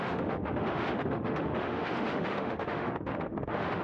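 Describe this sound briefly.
Wind buffeting the camera's microphone: a continuous rushing rumble that swells and eases a little in gusts.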